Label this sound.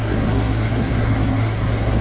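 hum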